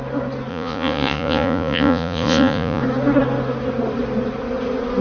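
Honeybees buzzing in a steady mass hum around a hive entrance during a robbing frenzy, with a few short scrapes and clicks of a metal hive tool against the wooden bottom board.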